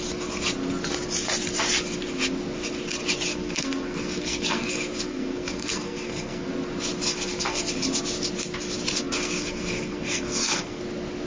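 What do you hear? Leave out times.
Corrugated cardboard being handled and worked by hand: faint intermittent scraping and rustling with small sharp clicks, over a steady low hum.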